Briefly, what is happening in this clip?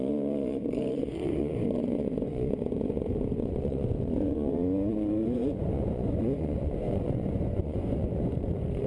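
Motocross dirt bike engine heard on board, revving up and down as the rider works the throttle and gears.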